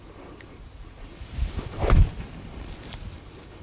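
A golf club striking the ball on a short approach shot from the fairway: one sharp click a little past halfway.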